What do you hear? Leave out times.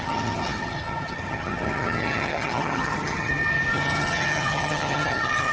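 Two-tone emergency-vehicle siren over street traffic.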